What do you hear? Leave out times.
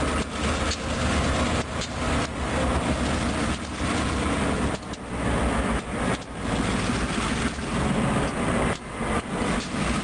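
Two EMD diesel-electric switching and road locomotives, an MP15AC and a GP38-2, running steadily as they pull a freight train past. Their wheels and the cars behind give scattered sharp clanks at uneven intervals.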